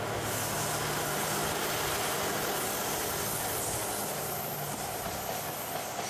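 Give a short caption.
Diesel-hauled freight train passing.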